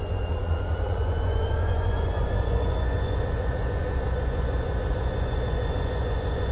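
Diesel-electric locomotive CLP9 running at idle: a deep steady rumble under a high whine. The whine rises a little in pitch about one to two seconds in, then holds steady.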